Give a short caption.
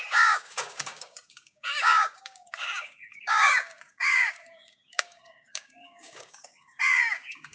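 A flock of house crows cawing.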